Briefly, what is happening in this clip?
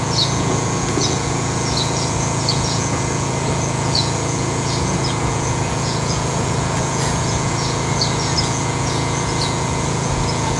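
Farm field ambience: many short high chirps repeating irregularly over a steady low hum.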